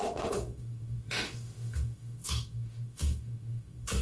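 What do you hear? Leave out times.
Thick slime in a plastic tub being poked and pressed with fingers, giving a run of sharp pops and clicks.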